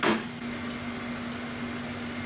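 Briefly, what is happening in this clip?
Cooking at a gas stove.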